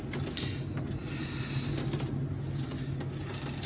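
Steady low hum of the cable lift's machinery running as the lift descends inside the volcano, with a faint rattle over it.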